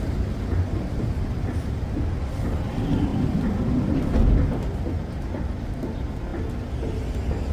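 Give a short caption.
Steady low rumble of a vehicle running nearby.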